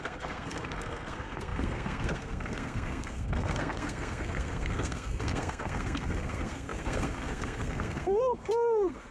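Mountain bike rolling fast down a loose rocky trail: tyre noise on gravel and dirt with frequent clicks and rattles as the wheels hit stones, mixed with wind on the helmet-mounted microphone. Near the end, two short rising-and-falling vocal cries from the rider are the loudest sounds.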